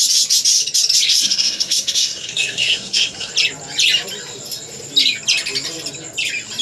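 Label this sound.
budgerigar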